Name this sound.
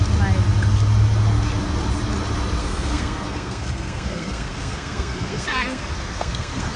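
forklift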